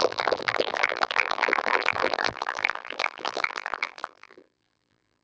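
Audience applauding: many hands clapping at once, which dies away about four seconds in.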